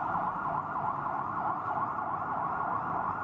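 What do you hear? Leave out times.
Fire engine siren sounding continuously in a fast yelp.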